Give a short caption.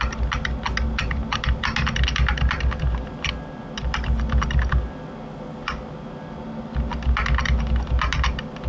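Computer keyboard keys tapping in quick, irregular runs.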